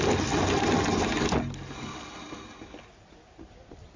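Fishing line paying out off the reel and through the rod guides during a short cast, heard from right on the rod: a fast whirring buzz for about a second and a half, then a click, then dying away.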